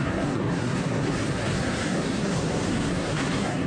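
Steady wind buffeting the microphone over the wash of river water around a boat.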